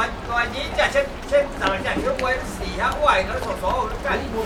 風櫃西港漁港, Penghu County - Small fishing port
Small fishing port, Small fishing village
Zoom H6 +Rode NT4